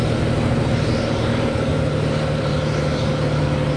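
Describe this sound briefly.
Hawker Hurricane's Rolls-Royce Merlin V12 engine running steadily at low power while the fighter holds on the runway waiting for takeoff clearance.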